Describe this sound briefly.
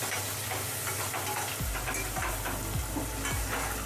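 Finely chopped onion sizzling in hot oil in a kadai, being sautéed until pink, with a steel ladle scraping and clicking against the pan as it is stirred.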